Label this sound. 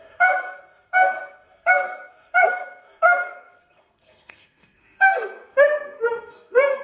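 dog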